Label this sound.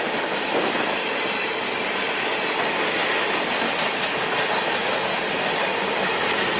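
freight train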